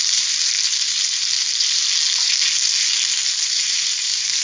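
Two semolina- and rice-flour-coated stuffed pomfret shallow-frying in oil in a frying pan, with a steady, even sizzle as the second side crisps.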